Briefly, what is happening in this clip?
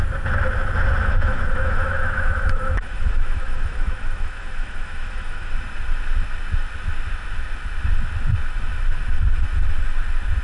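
Wind buffeting the microphone of a bicycle-mounted action camera while riding, a continuous low rumble.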